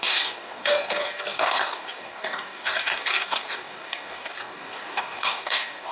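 Clicks and knocks of a round pizza stone being set down on the metal arms of a rotating turntable and shifted into place, with two sharp knocks about five and a half seconds in. Near the end the turntable's small electric motor hums faintly again.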